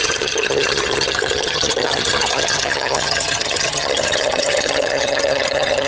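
Liquid compost drained from a soldier fly larvae compost bin running out of the bin's spigot in a steady stream into an old peanut butter jar. A hollow tone in the splashing rises slowly as the jar fills.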